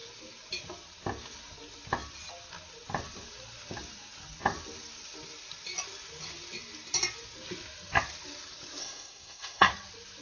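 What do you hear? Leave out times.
Veal shanks sizzling steadily as they sear in a hot stainless steel pot, with scattered sharp clicks and taps.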